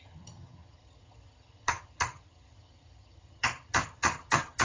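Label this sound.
hammer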